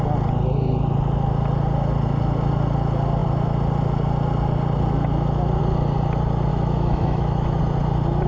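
Motorcycle engine running steadily while being ridden at a constant speed, its pitch holding level without revving up or down.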